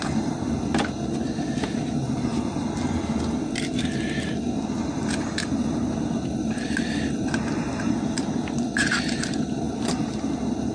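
Duck eggs frying in butter in a non-stick pan over a propane burner: a steady low burner rumble with scattered sizzling pops and light clicks.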